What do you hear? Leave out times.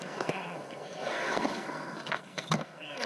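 Skateboard wheels rolling over concrete, with many sharp clacks and knocks from the board and trucks as it is popped, turned and landed on a concrete bank.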